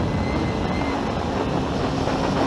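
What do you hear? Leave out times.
Racing sidecar outfit's engine at high revs, heard on board.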